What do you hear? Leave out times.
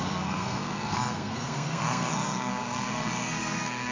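Several large-scale petrol RC cars racing, their small two-stroke engines revving up and down and overlapping one another without a break.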